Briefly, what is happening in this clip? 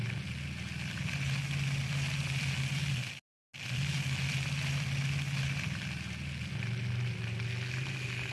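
Street traffic at an intersection: vehicle engines idling and running as a steady low hum, under the hiss of a splash-pad fountain's water jets.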